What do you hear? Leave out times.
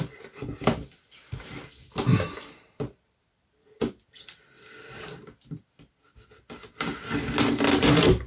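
Cardboard box being opened by hand: a knife slitting the packing tape, irregular knocks and scrapes of the cardboard flaps.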